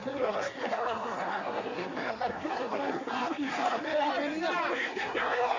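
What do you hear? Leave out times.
Several voices talking and shouting over one another, dense and continuous: football players and spectators calling out during play.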